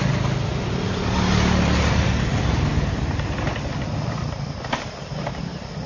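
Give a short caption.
Motorcycles passing close by one after another, their small engines swelling and fading as each goes past.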